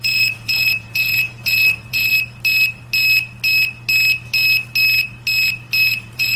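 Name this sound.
buzzer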